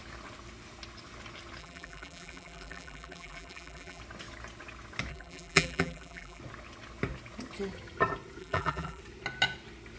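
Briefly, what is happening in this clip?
Vegetables cooking in oil in an enamelled cast-iron pot with a steady quiet sizzle and bubbling, stirred with a wooden spoon.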